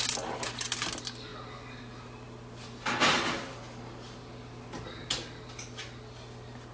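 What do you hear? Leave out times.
Aluminium foil crinkling as it is pressed over a baking pan.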